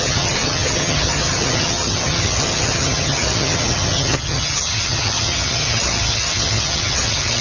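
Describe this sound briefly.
Loud, steady roar of muddy floodwater in spate, pouring through open dam spillway gates and crashing down a waterfall. It is a dense rushing noise with no pitch, and its loudness shifts a few times.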